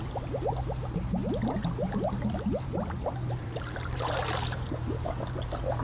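Air bubbling and gurgling out of a flexible hose held under the pond surface as water runs in to fill it, priming the hose for a siphon. It is a quick run of small rising bubble plops, with a brief splashy rush about four seconds in.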